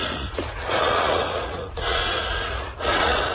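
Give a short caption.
Heavy, fast breathing of a bodybuilder working through his poses.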